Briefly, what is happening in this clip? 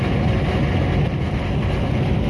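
Work train of flat wagons loaded with long rails rolling past close by: a steady, heavy rumble of wheels and bogies on the rails.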